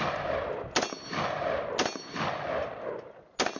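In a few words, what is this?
rifle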